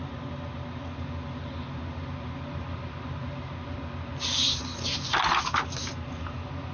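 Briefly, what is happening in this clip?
Pen and hands on drawing paper.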